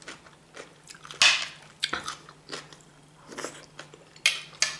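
A person chewing and crunching a mouthful of fresh cucumber salad, with irregular crisp, wet crunches; the loudest come about one and a half seconds in and twice near the end.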